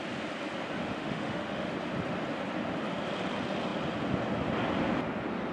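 Freight train of tank wagons rolling along the track, a steady rushing rumble of wheels on rail. The sound changes abruptly about four and a half seconds in, losing its hiss.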